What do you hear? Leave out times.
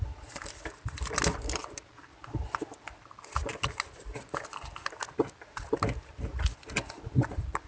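Handling noises as a caught fish is unhooked with a hand tool: irregular small clicks, rattles and knocks, a few of them louder.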